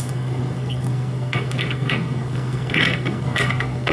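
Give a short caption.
Plunge router cutting a housing into a timber beam, its motor running loud with a whine whose pitch sags as the bit takes load.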